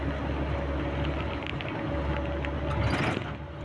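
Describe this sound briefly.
Engine of a small open vehicle running steadily at cruising speed, with road and wind noise.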